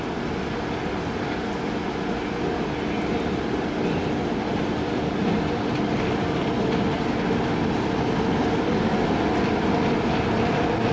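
The coaches of an Indian Railways express train running away over the rails: a steady noise of wheels on track with a held hum, mixed with falling rain.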